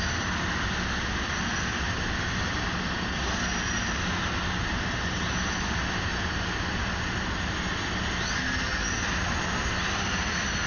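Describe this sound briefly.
Small radio-controlled foam aerobatic plane in flight, its electric motor and propeller giving a steady whine and buzz, with a few brief rises and falls in pitch as the throttle changes.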